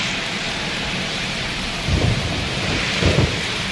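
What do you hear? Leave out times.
Heavy rain falling steadily.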